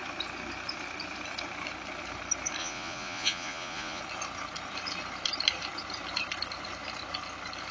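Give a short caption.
Swaraj 744 FE tractor's three-cylinder diesel engine running steadily as it drives a Shaktiman 32-blade rotavator through dry soil, with the rotavator churning. Scattered sharp clicks sound over the steady running.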